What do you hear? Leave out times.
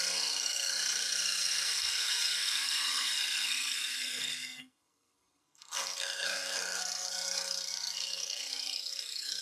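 A gouge cutting into spinning wood on a woodturning lathe while hollowing a small bowl: a dense, steady scraping hiss of shavings being peeled off, over the lathe's low hum. It comes in four long stretches broken by three short, completely silent gaps.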